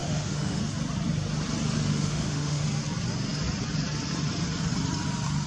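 A steady low motor hum with an even hiss of outdoor background noise, unchanging throughout.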